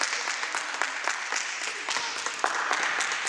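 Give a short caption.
Applause: many hands clapping, with sharp individual claps over the general clatter, slowly dying down.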